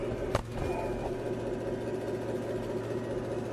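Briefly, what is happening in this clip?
Electric-driven hydraulic pump of a 1:12 scale remote-control excavator whining steadily while the machine works.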